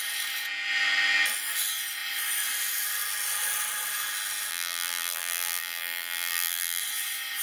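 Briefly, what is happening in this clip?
Double bench grinder's abrasive wheel grinding the steel blade of an old meat axe, reshaping its profile: a steady gritty hiss over the motor's faint hum, with four louder surges as the steel bites harder into the wheel.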